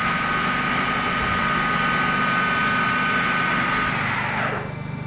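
Gildemeister N.E.F. 480 CNC lathe turning a part, its spindle drive giving a steady high whine over the cutting noise. About four seconds in the spindle spins down, the whine falling in pitch, and a quieter steady machine hum is left.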